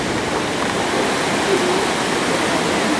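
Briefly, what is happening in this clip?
Steady rushing roar of the glacier-fed Trümmelbach waterfall, an even wash of water noise with no breaks. Faint voices can be heard under it.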